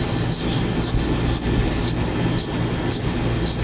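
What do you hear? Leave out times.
A duckling peeping steadily.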